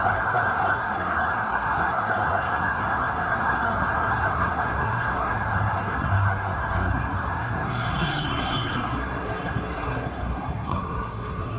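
Emergency vehicle siren sounding a rapid yelp, switching about nine and a half seconds in to a slower wail that rises in pitch, over a low rumble of traffic.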